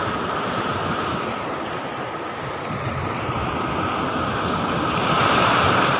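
Sea surf washing onto a sandy beach, a steady rush of noise that swells a little near the end, with some wind on the microphone.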